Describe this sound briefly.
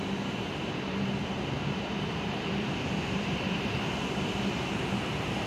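W7 series Shinkansen pulling away from the platform and accelerating.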